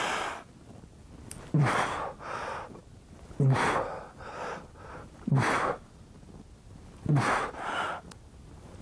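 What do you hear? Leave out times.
A man's forceful breathing under load.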